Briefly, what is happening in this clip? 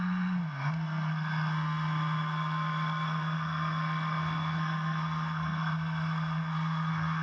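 2002 Yamaha YZF R1's inline-four engine under way, its pitch climbing.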